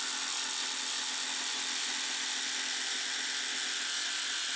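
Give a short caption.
Festool Trion jigsaw cutting through a wooden drawer front, with a Festool CT33 dust extractor drawing through its hose.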